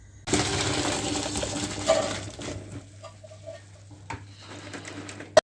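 Boiled broad beans and their cooking water poured from a pot into a plastic colander in the sink. A sudden rush of pouring water tails off after a couple of seconds into drips and light rattling of beans, and ends in a sharp knock.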